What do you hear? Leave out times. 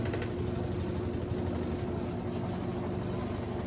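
Consul CWS12 12 kg washing machine running with a load of jeans: a steady motor hum with one constant mid-pitched tone over a lower drone.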